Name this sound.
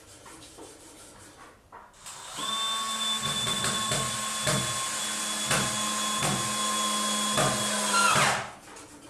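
drill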